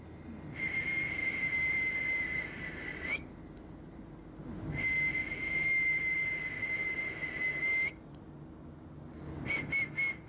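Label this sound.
whistle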